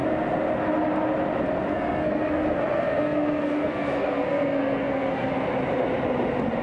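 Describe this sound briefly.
Hokuso Railway 9000-series subway train running in a tunnel, heard from inside the car: wheel and running noise under a motor whine of several pitches that falls steadily as the train brakes into a station.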